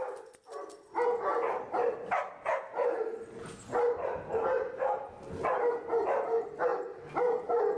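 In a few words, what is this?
dog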